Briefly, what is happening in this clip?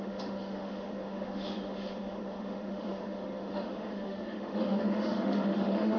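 Mercedes-Benz O 530 GL CapaCity city bus's six-cylinder diesel engine running steadily, heard from inside the bus.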